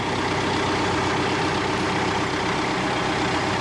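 John Deere 4052R tractor's diesel engine idling steadily.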